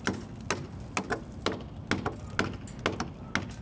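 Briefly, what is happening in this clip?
Hammer blows chipping at a concrete block wall to widen a hole for a dryer vent pipe.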